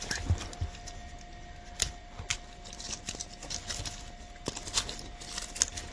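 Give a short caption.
Rustling and crackling of holly and fir foliage, with scattered light clicks, as decorations are handled and pushed into a moss-filled garland ring.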